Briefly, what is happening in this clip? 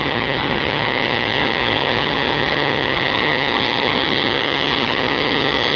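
Boeing 777-300ER's GE90-115B jet engines at taxi power.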